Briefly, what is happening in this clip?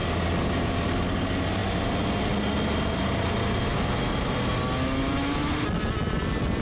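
TM R1 125cc two-stroke engine of a KZ2 gearbox kart, heard onboard.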